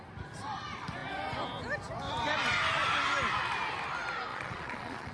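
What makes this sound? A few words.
volleyball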